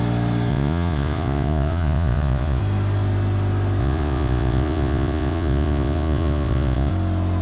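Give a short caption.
Vehicle engine running steadily while driving.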